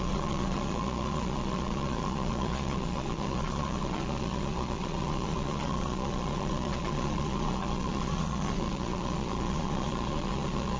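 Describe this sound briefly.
Diesel engines running steadily as a JCB 3DX backhoe loader loads soil into a tractor trolley, with the tractor standing alongside. There are a few faint knocks as the soil is dumped.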